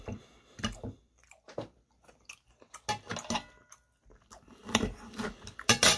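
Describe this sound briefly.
A person chewing crunchy breaded fried chicken katsu, with sharp crackling crunches.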